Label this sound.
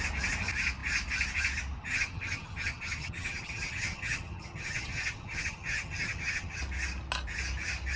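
animal call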